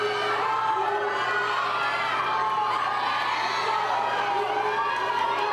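Spectators at a swim race cheering and shouting the swimmers on, many high voices yelling over one another without a break.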